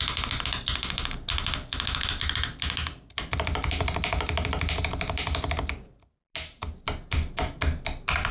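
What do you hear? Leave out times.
Typing on a stock Wooting 60HE keyboard with Lekker Hall-effect linear switches in a plastic case, on a deskmat: fast, steady keystroke clatter, smooth with no rattle.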